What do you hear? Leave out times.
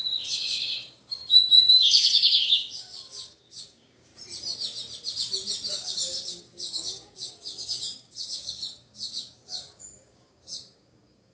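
Lined seedeater (bigodinho) calling and singing in short bursts.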